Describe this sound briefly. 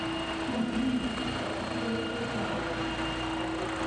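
Large scale RC model helicopter of a Bell 206 flying, with a steady drone from its rotor and drive and a thin, steady high whine above it.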